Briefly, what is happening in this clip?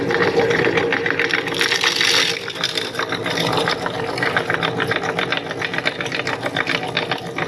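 Candy wrappers crinkling in short bursts as wrapped hard candies are unwrapped, with light clicks of candies landing on a ceramic plate.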